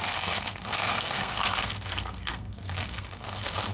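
Clear plastic packaging bag crinkling as it is handled and pulled off a plastic toy, dense at first and thinning to a few separate rustles in the second half.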